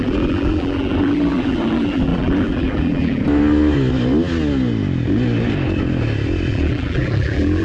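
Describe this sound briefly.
A 2023 Husqvarna FC450 motocross bike's 450cc single-cylinder four-stroke engine under way on a ride, its revs rising and falling again and again as the throttle is worked.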